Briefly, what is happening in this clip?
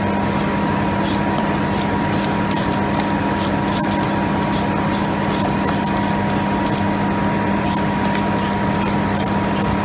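Vegetable peeler scraping the skin off a potato in short, repeated strokes, over a steady background hum.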